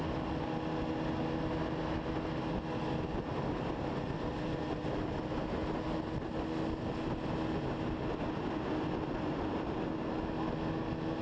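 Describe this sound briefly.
Sport motorcycle engine running at a steady highway cruise under heavy wind rush on the microphone.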